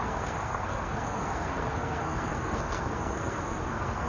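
Crickets trilling in high, repeated stretches of about a second each, over a faint steady background hiss.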